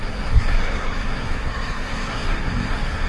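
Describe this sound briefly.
Fast, high whitewater rapids rushing steadily around a solo open canoe, with several sharp knocks and splashes from paddle and water hitting the boat.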